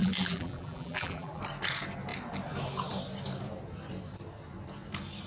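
Dry fallen leaves crackling in scattered sharp clicks and short rustles as macaques shift about on the leaf-strewn ground.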